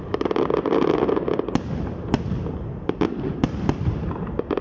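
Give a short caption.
Aerial fireworks display.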